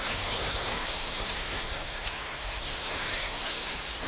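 Crop sprayer's nozzle hissing steadily as it puts out a fine mist of spray onto grapevines.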